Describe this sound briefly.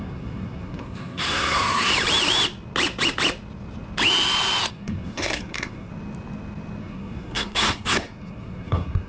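Cordless drill running into a wooden panel in several bursts.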